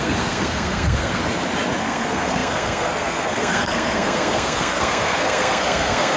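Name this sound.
stream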